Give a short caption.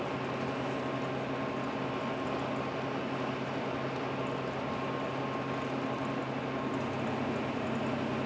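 Interior cabin noise of an MCI D4500CL coach cruising at highway speed: its Cummins ISM diesel engine runs with a steady drone under a constant rush of tyre and road noise.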